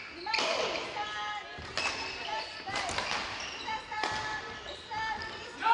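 Badminton rally: rackets strike the shuttlecock about five times, roughly a second apart, with court shoes squeaking on a wooden gym floor between the hits.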